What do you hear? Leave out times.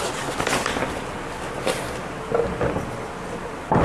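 Dry-erase marker writing on a whiteboard: irregular light taps of the tip against the board, with a couple of brief squeaks.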